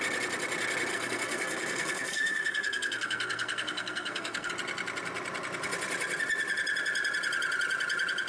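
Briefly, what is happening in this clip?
Milling machine running with its cutter taking a cut in the welded-up aluminium case boss of a Harley shovelhead: a steady machining whir with a fine rapid chatter and a high squeal.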